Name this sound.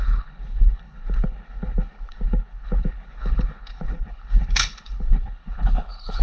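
footsteps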